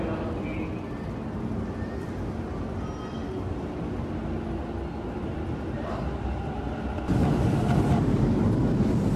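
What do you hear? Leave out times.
Kintetsu limited express electric train in an underground station, running along the platform with a steady rumble of wheels on rail that echoes in the enclosed station.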